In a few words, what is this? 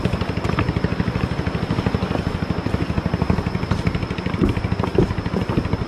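engine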